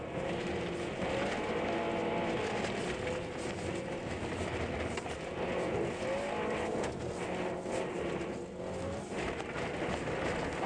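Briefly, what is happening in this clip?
Honda Civic Type-R FN2's four-cylinder engine heard from inside the cabin, revs rising and dropping as it is driven hard, over the steady hiss of studded tyres on snow and ice.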